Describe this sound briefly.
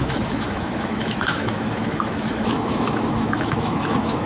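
A black Shiba Inu puppy chewing dry kibble from a hand.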